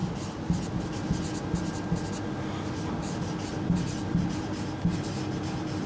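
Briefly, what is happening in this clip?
Marker pen writing on a whiteboard: a run of short, irregular strokes and taps as a line of words is written out, over a faint steady hum.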